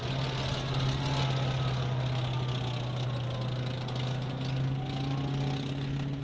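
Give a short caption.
Tracked armoured vehicles driving. First a modified M113 carrier runs with an engine whine that rises steadily in pitch.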